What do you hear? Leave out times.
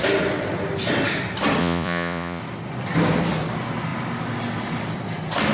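Compact CNC transformer core cutting machine running.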